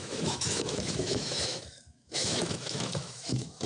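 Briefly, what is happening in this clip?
Plastic packaging bags crinkling and cardboard packing inserts rustling and scraping as wrapped appliance parts are handled and pulled from a shipping box. The sound comes in three spells.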